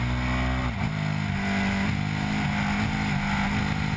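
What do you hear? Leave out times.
KTM RC8R sport bike's V-twin engine pulling hard, heard onboard with strong wind rush over the microphone.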